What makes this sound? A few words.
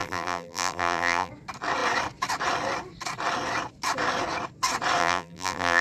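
file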